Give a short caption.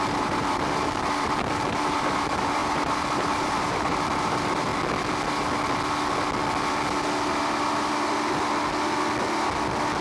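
Motorboat engine running steadily at speed while towing, over the rush of the wake and wind on the microphone.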